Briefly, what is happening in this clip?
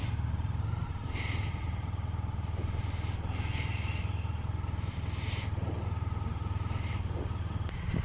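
Motorcycle engine running steadily at low speed, heard close from a bike-mounted camera.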